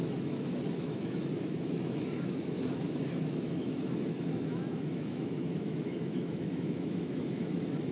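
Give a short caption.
Airbus A320 cabin noise in flight: the steady, low rumble of engine and airflow noise heard inside the passenger cabin, even in level throughout.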